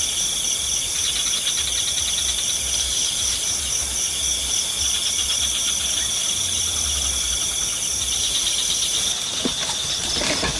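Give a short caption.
Night chorus of crickets, a steady high pulsing trill.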